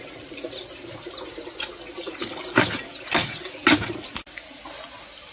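Three sharp knocks or strikes, about half a second apart, over faint outdoor background.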